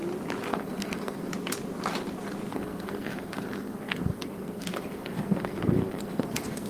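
Plastic snack-sized zipper bags of lemon juice crinkling faintly as they are handled and pressed flat, with scattered small crackles and clicks.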